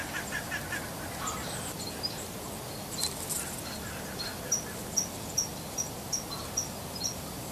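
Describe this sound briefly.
Outdoor park ambience.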